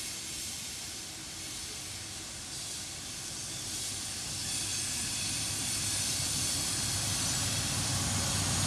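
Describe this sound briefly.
Loaded coal hopper cars roll past with a high steady whine from the wheels.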